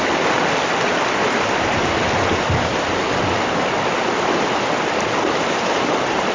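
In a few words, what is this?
rapids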